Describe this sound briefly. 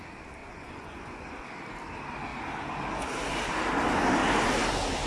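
A vehicle passing on a wet road.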